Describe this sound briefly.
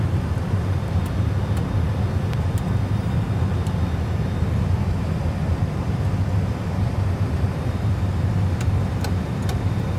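Steady low rumble of an Airbus A320's idling engines and taxi noise heard from the cockpit.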